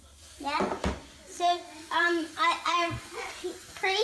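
A child's voice vocalizing without clear words, with a sharp knock about a second in.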